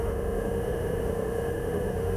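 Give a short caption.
A steady, unchanging hum with a low rumble beneath it.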